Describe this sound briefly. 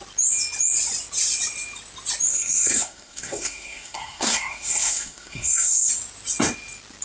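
Cotton print fabric being shaken out, turned and folded on a padded table: soft rustles and irregular light knocks and thumps from the handling. Faint high chirps repeat in the background.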